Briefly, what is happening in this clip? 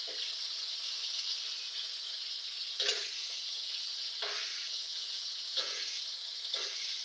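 Chicken with onion, garlic and tomato frying in oil in an aluminium wok, a steady sizzle.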